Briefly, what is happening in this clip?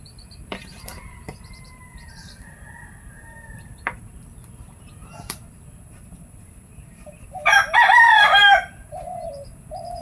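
Domestic fowl calling.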